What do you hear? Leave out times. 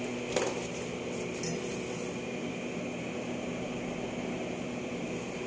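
Steady mechanical hum of indoor machinery.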